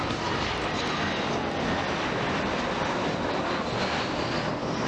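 Airbus A320-214's CFM56 jet engines running, a loud steady noise with a faint thin high whine, as the airliner arrives.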